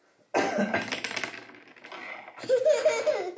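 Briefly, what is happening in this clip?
A person laughing.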